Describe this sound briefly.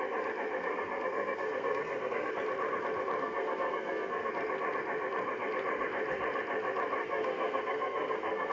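Model Shay geared locomotive running close behind, a loud, steady, fast chuffing.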